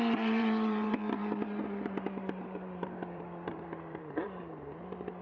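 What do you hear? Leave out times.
Yamaha R1's inline-four engine through a handmade Delkevic racing exhaust as the bike rides away: a high engine note slowly dropping in pitch and fading.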